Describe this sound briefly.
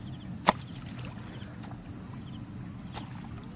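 A hoe chopping into mud and shallow water, with a few sharp knocks and some splashing and sloshing, over a steady low hum.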